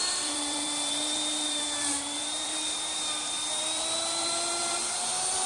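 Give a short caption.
Router with a ball-bearing-guided carbide laminate trimming bit running at speed, cutting the overhanging high-pressure laminate flush with the edge of a particle-board top.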